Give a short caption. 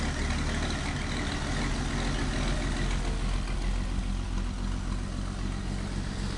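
Rebuilt Continental F227 six-cylinder flathead engine running steadily on a test stand during its first start-up and tune.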